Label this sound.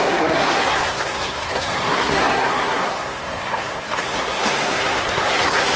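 sea waves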